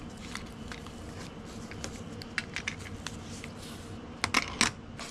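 Hands handling and pushing aside a sheet of foam packing wrap: soft rustling with scattered crinkles and clicks, and a cluster of louder clicks about four seconds in.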